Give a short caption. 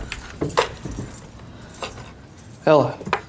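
A few faint, scattered light clicks and rattles of small hard objects being handled, like keys.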